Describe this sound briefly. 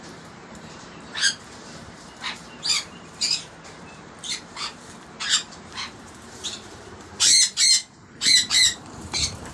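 Caged pineapple green-cheeked conures squawking: short harsh calls, often in quick runs of several at a time, repeated throughout.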